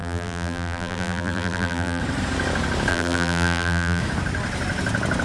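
Bus engine and road noise heard from inside the moving bus, a steady low rumble with a high, pulsing whine over it.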